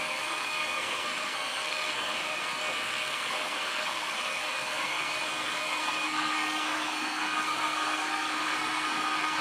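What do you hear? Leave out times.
Electric heat gun running steadily, a continuous blowing hiss of its fan and hot air with faint steady whines.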